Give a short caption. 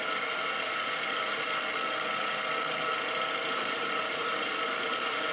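A few light clicks and a short loud clatter.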